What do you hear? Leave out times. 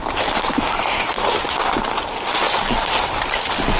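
Footsteps crunching and rustling through dry fallen leaves and twigs on a forest floor, an irregular run of crackling steps.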